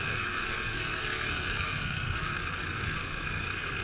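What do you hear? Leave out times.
Motorcycle engine running at a steady cruising speed with wind rushing past, the rider's view of the road ahead. The sound holds even throughout.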